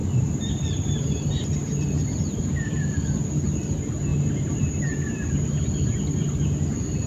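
Wild birds calling with short chirps and two falling whistles about two seconds apart, over a steady high-pitched insect drone and a constant low rumble.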